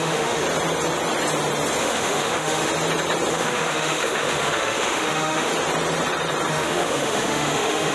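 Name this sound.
drilling rig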